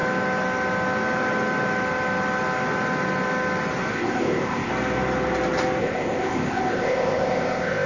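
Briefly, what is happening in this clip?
Red chilli pulveriser grinder running at speed: a steady whine of several held tones over a low rumbling drone.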